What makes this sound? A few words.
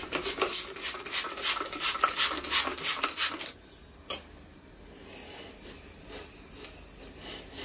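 spray bottle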